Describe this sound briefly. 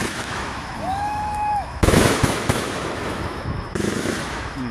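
191-shot 'Easy Money' firework cake firing continuously: a rapid stream of shots and bursts.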